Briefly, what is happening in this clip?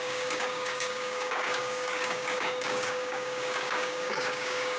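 Small desktop laser printer running: a steady hum with a held tone, broken by irregular clicks and ticks from its mechanism.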